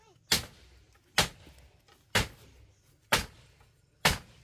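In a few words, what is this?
tool strikes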